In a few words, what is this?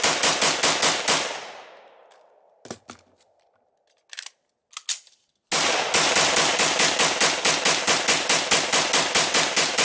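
rifle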